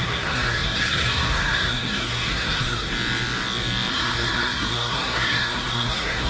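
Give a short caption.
Electric dog grooming clippers fitted with a #10 blade running steadily while being worked over a dog's coat, trimming the hair smooth.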